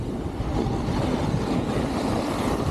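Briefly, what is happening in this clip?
Wind rushing over the camera microphone as a snowboard slides down the slope, a steady low rumble with the hiss and scrape of the board's edges on packed snow.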